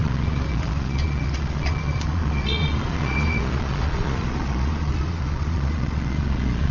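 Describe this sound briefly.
City street ambience: a steady low traffic rumble.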